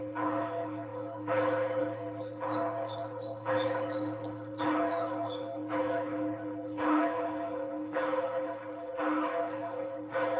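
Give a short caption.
The Lullusglocke, a bronze church bell cast in 1038, swinging and ringing alone in its tower.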